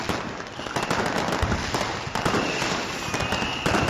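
Fireworks and firecrackers going off in large numbers: rapid overlapping bangs over a continuous crackle of bursting shells. A thin whistle is held for over a second from a little past halfway, dipping slightly in pitch.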